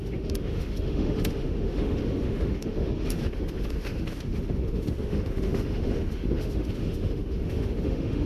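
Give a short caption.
Mountain bike riding fast down a rocky gravel trail, heard through a rider-mounted action camera: a constant low rumble of wind on the microphone and tyres on gravel, with frequent sharp clicks and rattles from stones and the bike.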